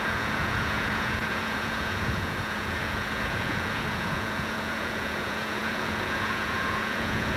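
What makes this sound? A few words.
diesel locomotive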